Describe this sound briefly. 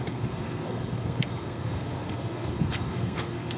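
Scattered light clicks and taps of metal parts being handled on a pressure washer's brass plunger-pump head, about six in all, over a steady low hum.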